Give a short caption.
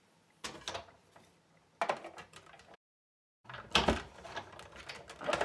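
Big Shot die-cutting machine being hand-cranked, the plates and dies clunking and rattling as they pass through the rollers, after a few light clicks.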